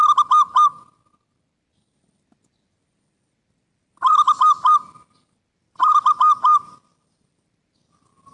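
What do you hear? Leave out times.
Zebra dove (perkutut) of the local wild type cooing.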